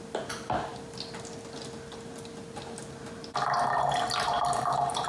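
Water poured from a glass measuring cup into a plastic water bottle, starting suddenly about three and a half seconds in. Two faint knocks come about half a second in.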